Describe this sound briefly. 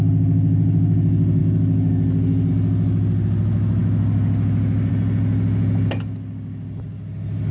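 The Ford Racing crate V8 of a 1985 Ford F-150 idling steadily.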